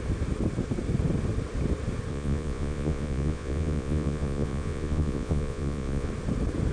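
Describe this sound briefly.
Steady wind buffeting the microphone of a camera mounted on a Honda Gold Wing 1800 touring motorcycle cruising at highway speed, with the bike's engine and tyre noise running underneath.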